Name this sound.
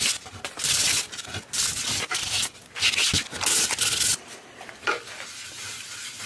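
scrubbing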